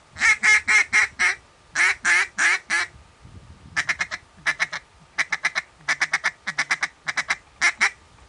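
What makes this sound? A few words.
duck call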